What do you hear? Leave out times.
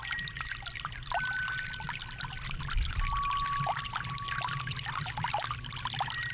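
Water splashing and trickling steadily.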